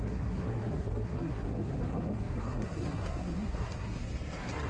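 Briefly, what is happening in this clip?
Wind buffeting the microphone of a camera on a mountain bike riding fast down a dirt trail, mixed with the rumble and rattle of the tyres and bike over the rough ground.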